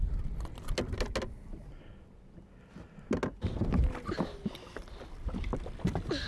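Scattered knocks, taps and rattles from a netted fish and fishing gear being handled on a boat's deck, a few sharp clicks at a time with quiet gaps between.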